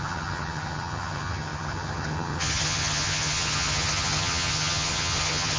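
Sliced ribeye steak sizzling on a ridged grill pan: a steady hiss that gets louder and brighter about two and a half seconds in.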